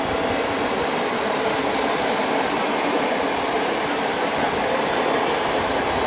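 PKP Intercity passenger coaches rolling past along the platform: a loud, steady rolling noise of steel wheels on the rails.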